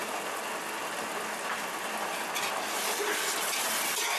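Masala gravy sizzling in a metal pot, then a metal ladle stirring and scraping through it from about two and a half seconds in, in several strokes.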